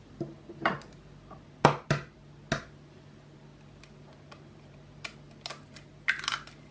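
A few sharp knocks of an egg being cracked against the rim of a mixing bowl, then a short crackle near the end as the shell is pulled apart and the egg drops in. A faint steady hum underneath.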